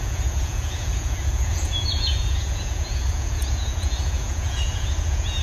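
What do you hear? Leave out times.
Woodland ambience.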